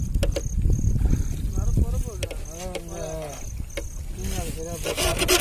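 A wet fishing net being hauled in over the side of a boat, with a low rumbling noise of water and handling. A louder burst of rustling and splashing builds up near the end.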